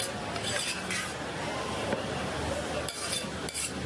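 Metal utensils clinking and scraping against pans and trays at a street food stall, in irregular knocks over background chatter.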